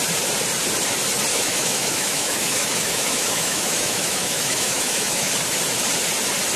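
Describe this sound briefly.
Steady rushing of a flowing river, an even hiss with no breaks.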